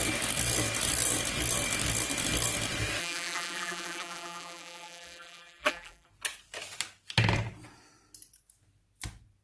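Electric mixer running at high speed with a steady whine, then slowing and winding down over about two seconds as it is switched off once the mixture is whipped. Several sharp knocks follow.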